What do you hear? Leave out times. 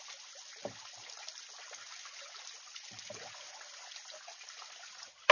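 Hammer driving nails into a small wooden box.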